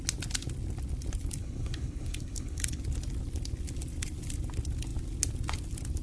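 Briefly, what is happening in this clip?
A wooden cooking stick stirring and scraping dry maize flour in a metal sufuria, heard as scattered sharp clicks and crackles over a steady low rumble.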